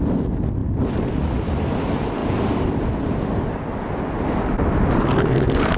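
Wind buffeting the camera microphone as a tandem parachute glides in to land, a steady, loud rush strongest in the bass. Near the end come a few knocks and rustles as the pair touches down and slides on the grass.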